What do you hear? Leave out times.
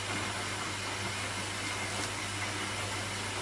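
Hoover front-loading washing machine on its 9-minute Refresh cycle, the drum tumbling wet laundry with water sloshing over a steady low hum.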